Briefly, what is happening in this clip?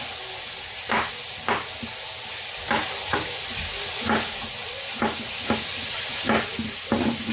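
Kitchen knife cutting potatoes on a bamboo cutting board.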